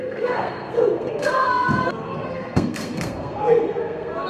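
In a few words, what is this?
basketball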